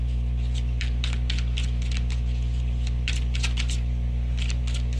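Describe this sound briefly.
Tarot cards being shuffled and drawn: scattered light clicks and flicks of card stock, over a steady low electrical hum.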